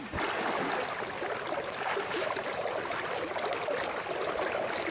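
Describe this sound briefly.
Running water.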